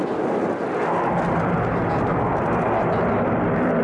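Steady rushing jet-engine noise of a MiG-35 fighter in flight as it manoeuvres, with a brief dip about half a second in.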